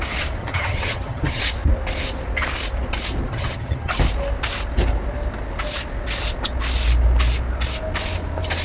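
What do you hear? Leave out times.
A new yard broom sweeping a paved patio.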